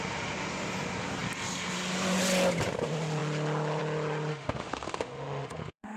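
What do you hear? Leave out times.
Rally car engines on a gravel stage.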